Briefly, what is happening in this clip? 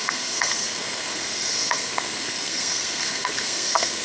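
Scattered light clicks and ticks, a dozen or so at irregular intervals: hands handling the compression tester's fitting and small metal parts at the lower spark plug hole of a two-cylinder four-stroke outboard.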